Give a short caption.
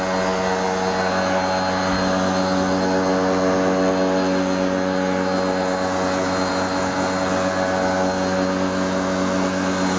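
Motoyama high-pressure washer (rated to 135 bar) running under load: a steady electric motor-pump hum with a hiss of the water jet spraying. It starts suddenly and holds steady throughout.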